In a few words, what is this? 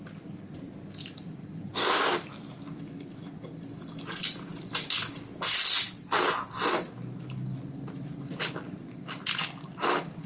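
noodle slurping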